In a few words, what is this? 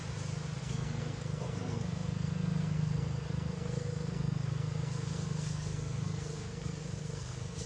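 engine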